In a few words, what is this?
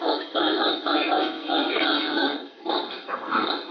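pig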